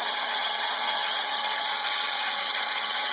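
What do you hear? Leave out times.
Router spindle on a homebuilt CNC machine running steadily as its fine fluted bit carves a relief into wood.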